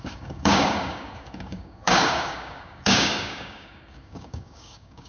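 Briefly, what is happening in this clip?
Hard plastic parts of a BMW i3's charging-socket assembly being handled and pushed into place.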